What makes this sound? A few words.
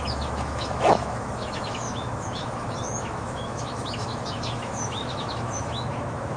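goldfinch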